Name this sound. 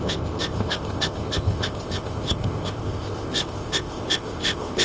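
bee smoker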